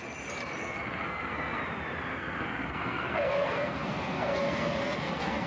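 Twin-engine jet airliner landing: steady jet noise with a whine slowly falling in pitch. The main-gear tyres squeal briefly twice as the wheels touch down, about three and a half and four and a half seconds in.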